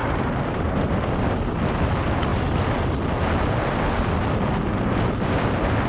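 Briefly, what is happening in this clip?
Wind rushing over the microphone of a bike-mounted camera, mixed with tyre noise, as a mountain bike rolls along at speed. A steady, loud rush throughout.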